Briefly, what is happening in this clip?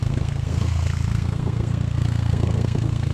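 Motorcycle engine running steadily at low road speed, heard from the rider's seat.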